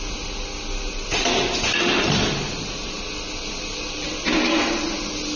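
Weight-grading sorting conveyor running with a steady hum, its diverter flaps clacking in short bursts about one and a half, two and four and a half seconds in.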